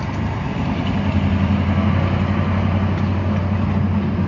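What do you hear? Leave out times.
Low, steady vehicle engine hum heard from inside a car cabin.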